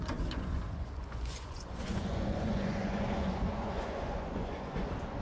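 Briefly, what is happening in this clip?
A steel-mesh fence gate being handled.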